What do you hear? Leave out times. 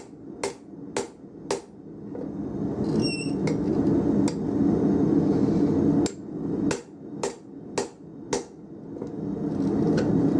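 Hand hammer striking hot round steel held in a spring fuller on the anvil.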